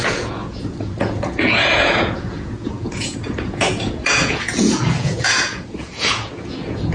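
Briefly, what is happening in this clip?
Three sharp hissing breaths, air drawn through the mouth against the chilli burn of very spicy food.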